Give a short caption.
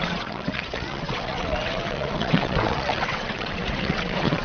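Water splashing and lapping against the hull and bamboo outriggers of a small outrigger boat moving over calm sea, in small irregular splashes.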